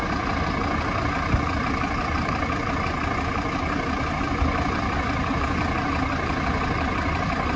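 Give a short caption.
Scania P-series fire truck's diesel engine idling steadily, with a steady low hum and a higher whine held over it.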